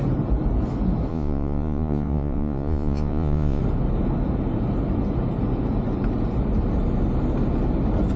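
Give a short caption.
Steady road and engine rumble of a car driving along a city street.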